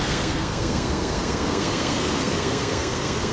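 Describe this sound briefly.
Sea surf breaking and washing over rocks, with wind buffeting the microphone.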